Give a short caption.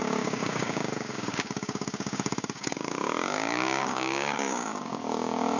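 Honda ATC 200 shaft-drive three-wheeler's single-cylinder four-stroke engine running under load while the machine is stuck in a waterhole.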